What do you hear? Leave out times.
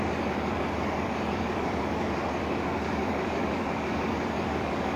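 Diesel locomotive idling steadily at the head of a stationary passenger train, an even, unchanging engine drone.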